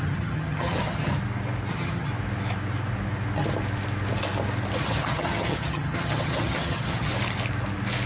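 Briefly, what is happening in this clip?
Clear plastic packaging bag crinkling and rustling in irregular handfuls as a white desk lamp is lifted out of its cardboard box and slid out of the bag.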